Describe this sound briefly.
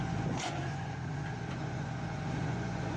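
Tata Hitachi EX70 mini excavator's diesel engine running steadily.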